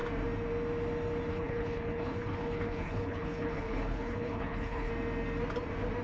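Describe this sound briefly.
Valtra 154e tractor's diesel engine running steadily under load, heard from inside the cab, with a steady high whine over it as the Kesla crane's hydraulics are worked from the joysticks.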